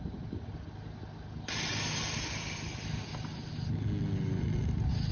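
Air suspension on a Honda Civic Type R airing out: a sudden loud hiss of air dumped from the bags, starting about one and a half seconds in and fading over the next two seconds as the car drops, with a brief weaker hiss near the end.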